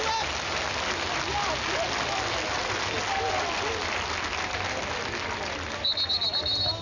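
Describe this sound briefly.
Football stadium crowd.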